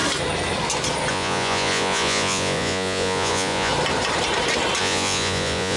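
Metal spatula clanking and scraping in a steel wok as noodles are stir-fried, over a steady din of street traffic.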